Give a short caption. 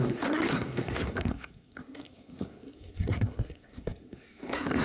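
Black plastic parcel wrapping and packing tape being torn open and crumpled by hand: irregular crinkling and ripping.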